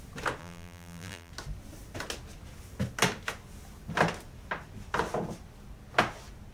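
Footsteps going up a staircase and moving away: a string of irregular knocks and thumps, with a few sharper ones around the middle and near the end.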